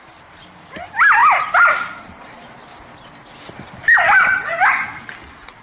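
A dog gives two short bouts of high, wavering yips, about three seconds apart.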